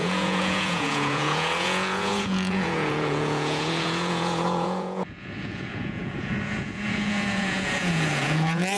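A Peugeot 207 rally car's engine revving, its pitch dipping and rising several times with throttle and gear changes, cut off suddenly about five seconds in. A first-generation Renault Clio's engine follows, coming closer and falling then rising in pitch as the driver lifts off and accelerates again.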